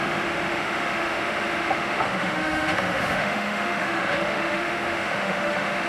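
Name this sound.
backhoe engine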